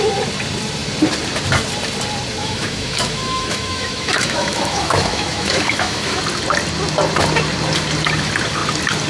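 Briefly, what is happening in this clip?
Vegetables being washed by hand in a metal basin of water.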